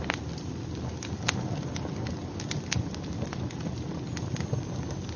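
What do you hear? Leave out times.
Wood fire crackling: irregular sharp pops and snaps over a low, steady rumble of burning logs.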